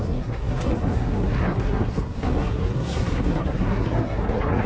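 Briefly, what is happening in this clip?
Wind buffeting the microphone, a steady low rumble throughout.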